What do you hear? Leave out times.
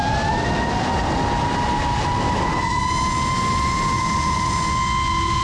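FPV quadcopter's brushless motors and propellers whining.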